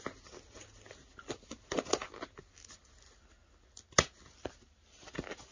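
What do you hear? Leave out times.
Hands handling a leather-look handbag.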